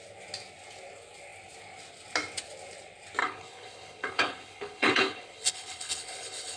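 Thaen mittai balls rolling in granulated sugar in a plastic tray as it is shaken: a gritty rubbing of sugar crystals, with several sharp knocks of the tray in the middle, the loudest about four and a half seconds in.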